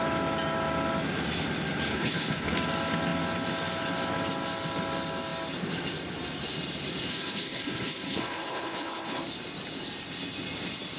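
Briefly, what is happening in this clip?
The horn of a high-hood GP38-2 diesel locomotive, a Nathan P5 chime horn in poor health, sounds a series of long and short multi-tone blasts over the running engine and rolling train.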